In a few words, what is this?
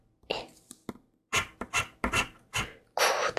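lottery ticket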